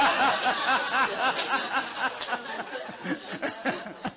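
Lecture audience laughing together, loudest at the start and dying away over about three seconds.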